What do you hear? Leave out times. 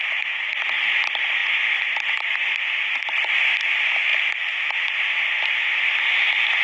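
A swollen river in flood rushing over boulders: a steady, loud rush of water with no deep rumble.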